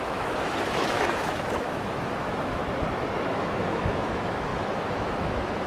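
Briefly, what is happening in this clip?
Ocean surf breaking and washing in the shallows: a steady rush of water.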